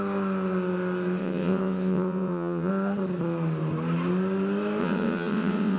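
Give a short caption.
Small Fiat Cinquecento hatchback's engine held at high revs in a low gear.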